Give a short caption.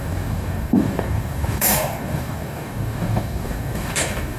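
Footsteps and scuffs of someone walking through empty rooms, with a few sharp knocks.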